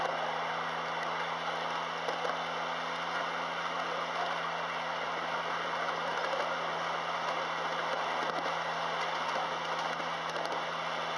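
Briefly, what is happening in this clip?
Miniature railway train running along its track: a steady engine drone from the DA-outline locomotive under a continuous rumble of wheels on rail, with occasional faint clicks.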